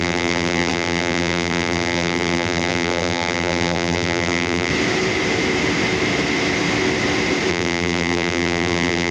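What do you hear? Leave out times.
Compressor-driven borewell drilling rig running, a loud continuous mechanical noise with a steady high whine, as compressed air drives the bore and blows dust out of the hole.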